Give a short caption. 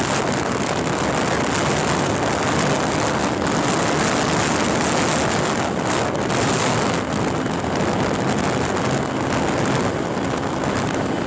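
Honda Unicorn's 150 cc single-cylinder four-stroke engine revving up through the gears under hard acceleration.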